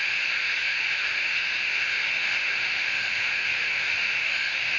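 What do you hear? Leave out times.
A steady, unbroken chorus of insects, a high, even hiss with no breaks or changes.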